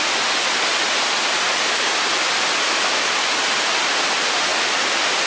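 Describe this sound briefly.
Fukuroda Falls, a tall four-tiered waterfall, pouring over broad rock faces: a loud, steady rush of falling water.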